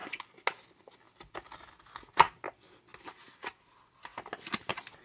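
Plastic blister pack of trading cards being pried and slit open with a small metal tool: scattered clicks, crinkles and short scrapes of the plastic, the sharpest about two seconds in.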